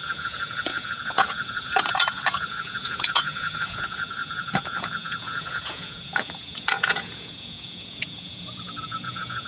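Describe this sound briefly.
Night insect chorus: a steady pulsing trill with a high hiss above it.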